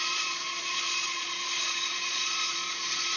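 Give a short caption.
An 18-inch Jet bandsaw resawing a small log held in a sliding jig, its motor and blade running steadily.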